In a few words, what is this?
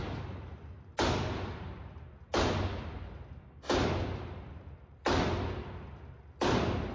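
sledgehammer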